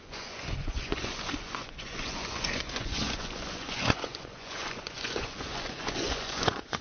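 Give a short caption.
Nylon tent fabric, a down sleeping bag and an inflatable sleeping mat rustling and crinkling in an uneven stream, with small knocks, as someone shifts and crawls about inside a small tent.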